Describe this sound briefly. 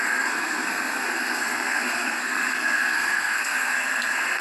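Steady rushing noise with no clear pitch.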